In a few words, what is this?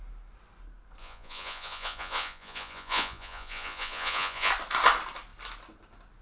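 foil wrapper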